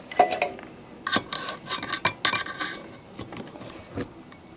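Metal clinks and scrapes as engine parts are handled inside an open small-engine crankcase, ending in one sharp metallic knock near the end that is the loudest sound.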